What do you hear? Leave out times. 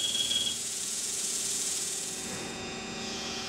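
Haas CNC lathe cutting soft jaws: the spindle turns the chuck under a coolant spray, giving a steady hiss with a faint machine hum and whine.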